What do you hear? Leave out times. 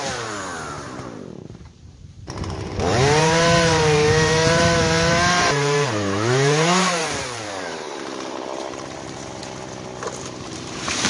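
Gasoline chainsaw cutting a branch off a standing tree.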